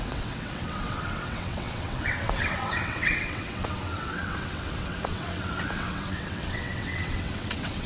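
Outdoor ambience of birds chirping, with short calls repeating every second or so over a steady high drone.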